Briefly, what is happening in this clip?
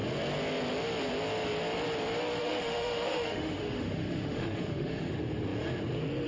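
Dirt modified race car's V8 engine at racing speed, heard from inside the cockpit.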